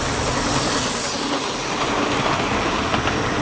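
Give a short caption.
Model railway train running round the layout's track: the locomotive's small electric motor and wheels on the rails give a steady whirring rattle.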